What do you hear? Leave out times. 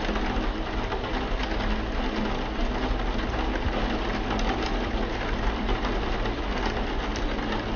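Steady rain on a window pane, an even patter with scattered drop ticks, over a low steady hum.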